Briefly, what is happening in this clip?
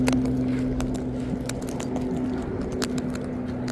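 Sulphur-crested cockatoo feeding from a tray of sunflower seeds and dried fruit: a constant run of small clicks and crackles as its beak cracks husks and rummages through the seed. Under it runs the steady low drone of an aeroplane overhead.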